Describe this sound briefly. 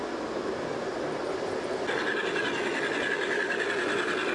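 G-scale model train running along its track and passing close, a steady rolling rumble of wheels on rail.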